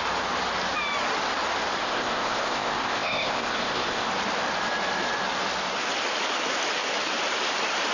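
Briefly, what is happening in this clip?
Steady rush of a shallow river flowing over gravel.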